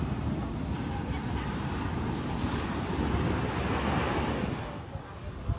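Small waves breaking and washing up the sand at the shoreline, with wind rumbling on the microphone. The sound eases off about four and a half seconds in, and there is a brief thump just before the end.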